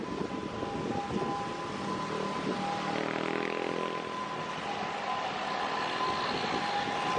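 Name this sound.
siren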